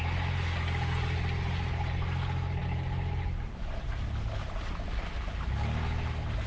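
Four-wheel-drive vehicle's engine running at steady revs on a muddy forest track, easing off about three and a half seconds in and picking up again about five and a half seconds in.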